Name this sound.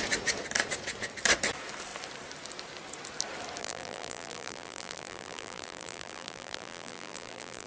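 dog claws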